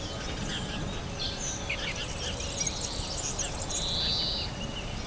Sound effects > Animals
PORTUGAL MORNING LAKE 3
Some recordings made around sunrise closer to a lake near a forest. Frogs and birds can be heard, Unprocessed recordings made with Zoom recorder
BIRDSONG, FROGS, LAKE, NATURE, WILDLIFE